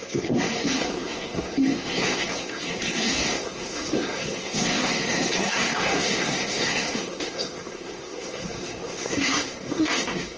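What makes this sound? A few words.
liquid pouring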